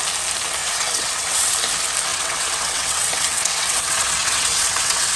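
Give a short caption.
Potato masala of onions, peas and water sizzling steadily in a pan on the stove, with fine small crackles, as mashed boiled potato is added.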